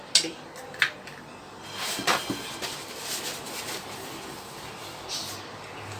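Two sharp light clicks of eggshell halves being set down on a ceramic plate, then a paper towel rustling as hands are wiped on it.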